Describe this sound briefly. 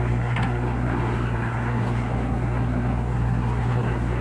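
FAN groundnut stripping machine running steadily while it separates fresh peanut pods from the plants: a constant low machine hum under a steady noisy rush.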